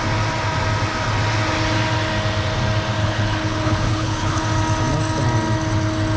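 Turbocharged Ford 302 V8 idling steadily, a low drone with a steady whine over it.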